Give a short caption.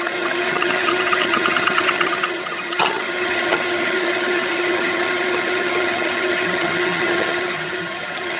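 Food frying in a nonstick pan over a steady motor hum, with a few sharp clicks of a spatula against the pan.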